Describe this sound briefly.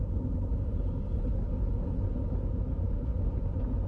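Steady low rumble of wind and road noise on a camera carried on a bicycle riding in a road race.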